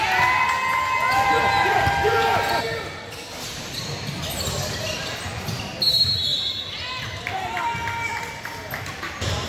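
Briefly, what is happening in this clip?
A basketball bouncing on a hardwood gym floor during a youth game, with voices shouting from time to time in the large hall.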